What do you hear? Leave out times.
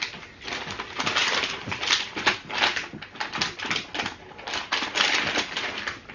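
Thin plastic protective film rustling and crinkling in irregular bursts as it is peeled off a new computer screen and handled, with a few sharper crackles.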